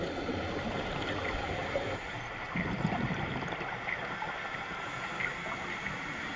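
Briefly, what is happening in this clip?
Muffled underwater noise picked up by a diving camera.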